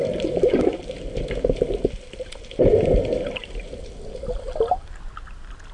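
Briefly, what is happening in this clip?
Muffled water sloshing and gurgling around a camera in the sea, picked up partly underwater, coming in several low surges.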